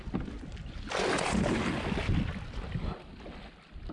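A sudden splash about a second in as a big bass thrashes at the surface beside the kayak while being netted, with a couple of dull knocks; the fish comes off at the net.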